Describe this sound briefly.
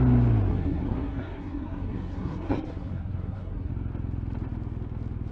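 Motorcycle engine heard from the rider's camera.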